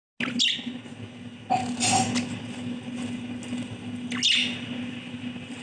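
Budgerigars chirping, with a sharp falling call near the start and another about four and a half seconds in, and a brief rustling burst around two seconds in.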